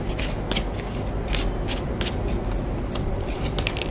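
A deck of tarot cards being shuffled by hand: a quiet, irregular run of soft card clicks and rustles.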